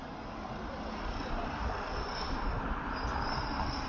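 City street traffic: a steady rumble of cars driving through a downtown intersection.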